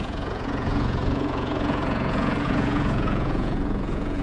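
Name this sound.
diesel engine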